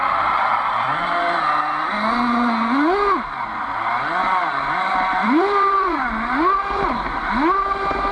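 Onboard sound of an RC boat's Aquacraft 2030 brushless motor on 4S, a whine that rises and falls in pitch about once a second as the throttle is worked, then holds high and steady near the end.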